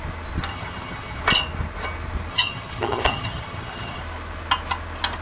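Several sharp metallic clinks and knocks, spread irregularly, as the steel hitch parts of a White 588 moldboard plow are handled and fitted, over a steady low rumble.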